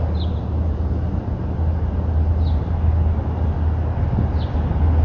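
Steady low rumble of city street background with a small bird giving three short, high chirps about two seconds apart.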